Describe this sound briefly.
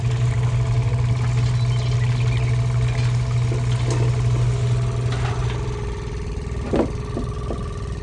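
Small motor driving a miniature sugarcane juicer's rollers through a belt, running with a steady low hum.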